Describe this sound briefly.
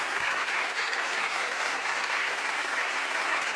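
Sustained applause from a church congregation and choir, many pairs of hands clapping densely and steadily, with nearby hands close to the microphone.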